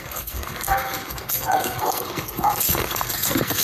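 A horse walking on a dirt round-pen floor: an uneven series of hoof falls.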